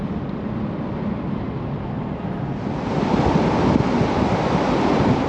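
Road and wind noise of a 79 series Toyota LandCruiser driving at highway speed. From about three seconds in it turns into a louder, hissier rush of wind.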